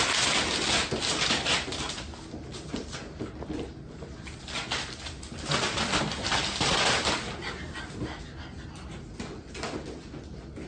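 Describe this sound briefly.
Bullmastiff puppies play-wrestling.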